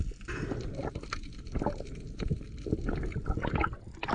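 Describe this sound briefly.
Water gurgling and sloshing around a spearfisher swimming at the surface.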